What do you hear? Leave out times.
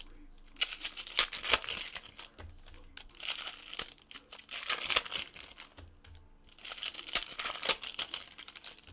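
Trading-card pack wrappers being torn open and crinkled by hand, in a series of rustling bursts with brief pauses between them.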